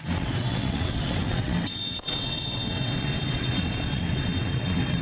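Motorbike and car engines of a passing street procession, a steady traffic din. A steady high-pitched tone joins about one and a half seconds in.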